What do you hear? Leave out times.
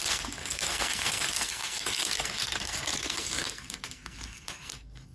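Clear plastic bags of diamond painting drills being opened and handled.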